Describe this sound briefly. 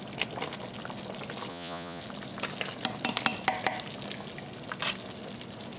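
A spoon stirring thick gumbo in a stainless steel pot, scraping and clicking against the pot.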